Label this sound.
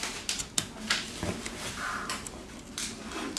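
phone parts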